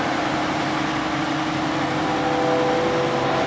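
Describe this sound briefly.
Diesel engine of a large tracked tractor running steadily under load while it pulls an ejector scraper cutting through soft, swampy ground.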